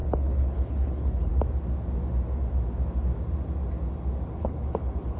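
Steady low rumble of an NJ Transit Multilevel passenger coach running at speed, heard from inside the cabin, with a few sharp clicks scattered through it.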